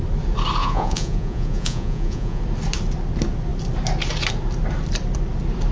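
Light clicks, taps and short rustles of cardstock being handled on a tabletop, over a steady low hum.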